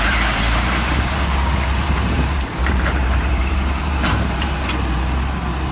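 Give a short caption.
Diesel engines of heavy earthmoving machinery running.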